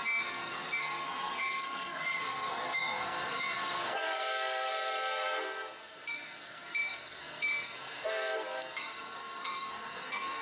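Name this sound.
crossing bell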